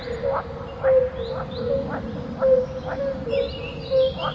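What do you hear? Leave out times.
Swamp ambience: a dense chorus of frogs calling on a steady pitch in quick pulses, with many short sharp calls and birds chirping over it.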